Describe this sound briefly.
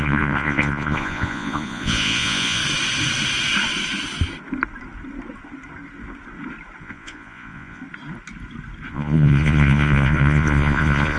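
Scuba diver breathing underwater through a regulator.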